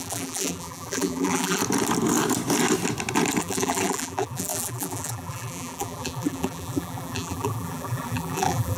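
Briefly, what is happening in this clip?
Diecast toy cars rattling along a plastic Hot Wheels track and car-wash playset, with plastic parts clicking and clacking as they are handled.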